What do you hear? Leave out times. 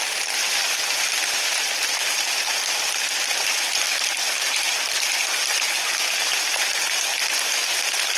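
Steady light rain pattering on a carpet of wet fallen leaves, a dense fine crackle of many small drops.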